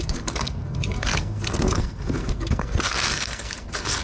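Utility knife slitting the tape on a cardboard box, then the flaps pulled open and crumpled brown packing paper rustling as it is pulled out: a run of scrapes and crinkles, densest about three seconds in.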